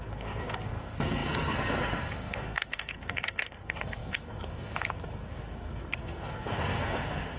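Handling and movement noise as a person steps through a yurt's doorway with a handheld camera: a stretch of rustling, then a quick run of sharp clicks and knocks over about a second and a half, then another brief rustle near the end.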